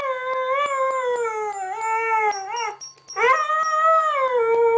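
Dog howling along to the chimes of a toy xylophone-piano: two long howls, the first sliding down in pitch and ending about three seconds in, the second starting half a second later. Tinkling toy-piano notes ring underneath.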